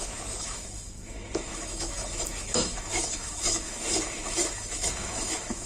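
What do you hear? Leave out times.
Spoon stirring foamy sugar syrup in a metal saucepan: faint, irregular scrapes and taps of the spoon against the pan.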